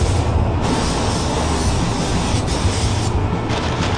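Fuji gravity-feed spray gun hissing as it sprays paint, in trigger pulls that stop briefly twice. A steady low hum runs underneath.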